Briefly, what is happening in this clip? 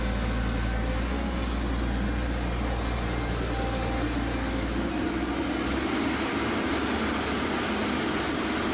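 Cat 312C hydraulic excavator's diesel engine running under load, with a wavering hydraulic whine as the boom and bucket dig and swing.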